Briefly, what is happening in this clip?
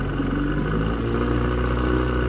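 1974 Mercury 200, a 20 hp two-cylinder two-stroke outboard motor, accelerating under throttle.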